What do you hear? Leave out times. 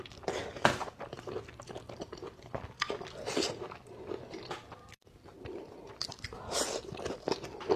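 Close-miked eating: continual biting, crunching and wet chewing of spicy braised food (duck feet, pork and green peppers), full of short sharp clicks.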